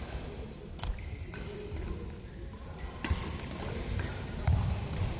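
Badminton racket strikes on a shuttlecock during a rally: two sharp cracks about two seconds apart, over dull low thumps, in a large hall.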